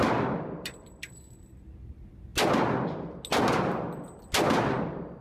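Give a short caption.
Ruger SR45 pistol firing .45 ACP rounds in an indoor range.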